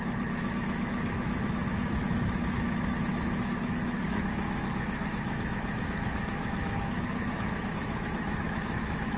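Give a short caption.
JCB 3CX backhoe loader's four-cylinder diesel engine running steadily.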